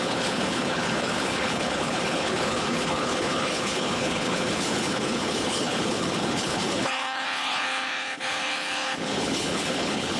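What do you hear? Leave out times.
Freight train of tank wagons passing behind a ČKD class 770 (T669) diesel-electric locomotive, with the engine running and the wagon wheels clattering over the track.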